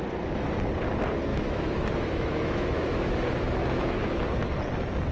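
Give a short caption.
Racing go-kart heard from onboard.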